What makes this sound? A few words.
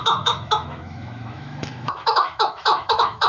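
chukar partridge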